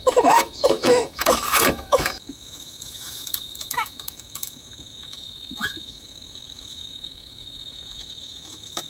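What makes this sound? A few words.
knocking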